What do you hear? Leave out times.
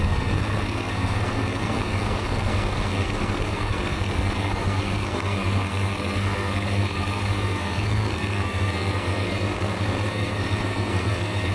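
Multirotor drone's electric motors and propellers running, heard from the camera on board as a steady hum of several tones whose pitch shifts slightly now and then as it flies.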